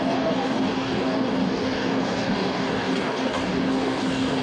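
Rice combine harvester's engine running steadily while the machine is bogged down in deep paddy mud and cannot drive out.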